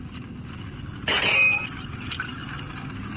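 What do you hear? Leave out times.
Plastic toy train wagons being coupled by their hook couplings.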